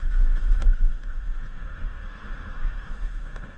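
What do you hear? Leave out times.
Downhill mountain bike descending a wet dirt trail: wind buffets the microphone in heavy low rumbles that rise and fall, over a steady rush of tyres on dirt.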